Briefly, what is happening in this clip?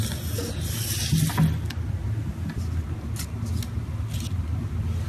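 Paper rustling as small hands handle a toy's folded paper stand.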